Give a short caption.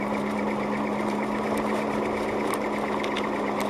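Car engine and road noise inside the cabin while driving on a snow-covered road: a steady, unchanging hum with scattered light clicks.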